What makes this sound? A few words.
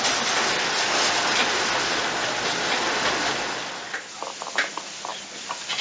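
train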